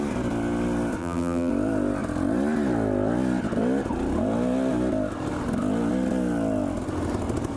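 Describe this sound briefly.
Dirt bike engine pulling up a trail climb, its revs rising and falling constantly as the throttle is worked.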